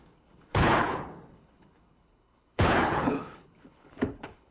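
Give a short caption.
Three loud handgun shots in a room, each a sharp crack with a short ringing tail.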